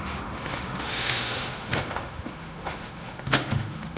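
A sharp sniff or breath through the nose close to the microphone about a second in, followed by a few faint, short knocks.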